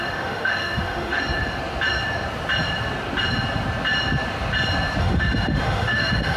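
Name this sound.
train bell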